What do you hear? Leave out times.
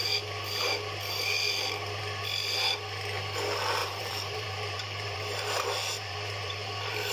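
Turning chisel cutting a spinning wooden spindle on a wood lathe: a rough rasping scrape that swells and fades with each pass, over the lathe's steady low hum.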